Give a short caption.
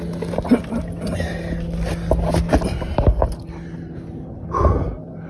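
Hiker's footsteps and shoe scuffs on rock, an irregular run of knocks and scrapes, with heavy breathing from the hard climb.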